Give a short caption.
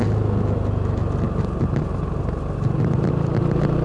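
Kymco Downtown 350i scooter's single-cylinder engine through its stock exhaust, heard from the rider's seat.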